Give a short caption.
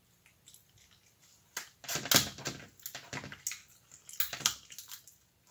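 Kitchen scissors cutting and cracking through a king crab leg's shell.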